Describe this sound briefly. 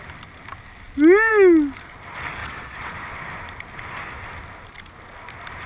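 Skis hissing through deep fresh powder snow.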